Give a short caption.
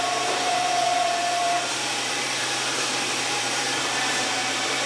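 1995 Fadal 6030HT CNC vertical machining center running with a constant mechanical hiss.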